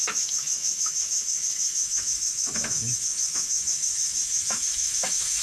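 Insects chirping in a steady, high-pitched pulsing trill at about eight pulses a second.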